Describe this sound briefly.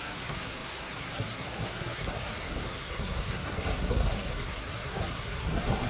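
Steady rain with rolling thunder.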